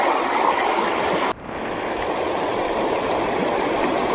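Steady rush of a shallow, stony river flowing. About one and a half seconds in it breaks off abruptly for a moment and comes back duller, with less treble.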